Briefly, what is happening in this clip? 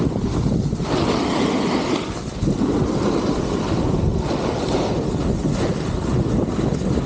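Wind rushing and buffeting over the microphone of a camera carried by a moving snowboarder, a steady low rumble that rises and falls. Mixed in is the hiss of the snowboard sliding and scraping over packed snow.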